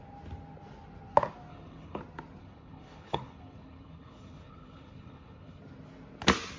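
Collapsible water scoop being handled and pressed down onto a cutting mat: scattered light knocks and clicks, then one louder knock with a short rustle after it, near the end, as the bowl is pushed flat.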